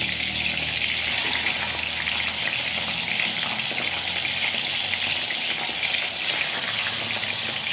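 Tofu and tempeh deep-frying in hot oil in an aluminium wok: a steady, fine crackling sizzle.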